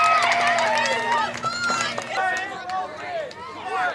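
Sideline spectators and players cheering and shouting after a goal; the cheering dies down about one and a half seconds in, leaving scattered voices calling out.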